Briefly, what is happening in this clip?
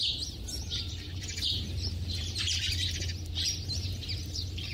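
Sparrows chirping.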